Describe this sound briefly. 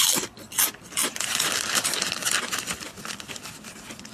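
Crisp chicharon baboy (fried pork rinds) being bitten and chewed close to the microphone: loud, irregular crunching in clusters, with the crinkle of the clear plastic bag as a hand reaches in for more.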